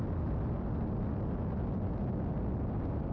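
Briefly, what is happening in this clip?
Loud, steady rush of airflow buffeting a camera mounted on the tail of a Super Decathlon light aircraft in flight, mixed with the plane's engine and propeller noise.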